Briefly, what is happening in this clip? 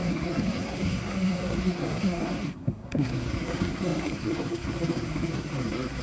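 Trulinoya TS1200 baitcasting reel being cranked, its gears giving a steady whirring hum as line is retrieved.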